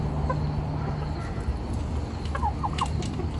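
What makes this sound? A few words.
turkey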